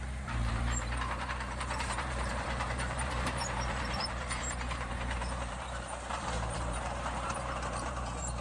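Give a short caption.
Diesel engine of a Hitachi mini bulldozer running under varying load, its note swelling and easing several times.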